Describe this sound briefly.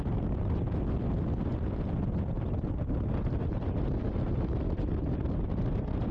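Jet boat running at speed, its twin Chevy V8 engines driving Hamilton water jets, under wind blasting on the microphone. The noise is loud and steady throughout.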